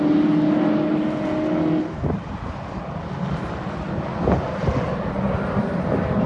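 Racing car engine passing on a circuit, its steady note dropping in pitch near the start and then fading about one and a half seconds in. Other cars' engines carry on more quietly, swelling briefly a couple of times.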